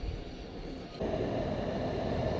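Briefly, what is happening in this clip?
Portable gas camping stove burning under a stainless steel kettle of water.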